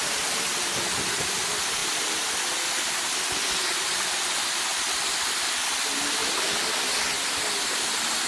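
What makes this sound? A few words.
stream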